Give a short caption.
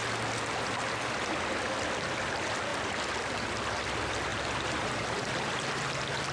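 A shallow creek flowing over riffles: a steady, faint rushing of water.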